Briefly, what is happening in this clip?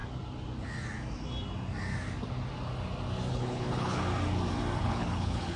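A motor running steadily, giving a continuous low drone, with a few short bird calls over it.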